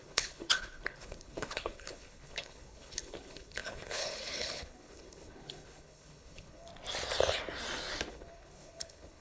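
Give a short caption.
Close-up mukbang eating sounds: repeated crisp crunches and chewing as a person bites into fried chive pakoras and a raw shallot.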